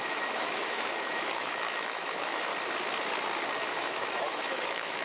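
Mi-17 transport helicopter hovering low overhead: a loud, steady rushing of rotors and turbines with a thin, steady whine above it.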